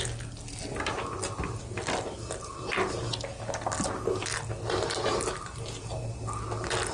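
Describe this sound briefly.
Close-miked chewing and biting of a mouthful of rice and chicken curry eaten by hand, with many irregular sharp wet mouth clicks and small crunches.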